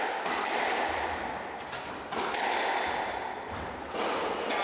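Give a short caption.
Squash rally.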